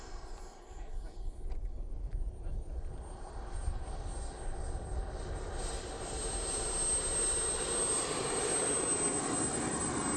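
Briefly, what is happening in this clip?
Turbine engine of a large RC jet model running with a rushing roar and a high whine.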